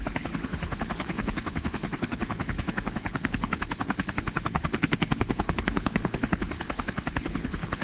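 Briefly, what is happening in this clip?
DJI Phantom quadcopter's motors and propellers whirring steadily, heard from the onboard camera, with a fast, even pulsing.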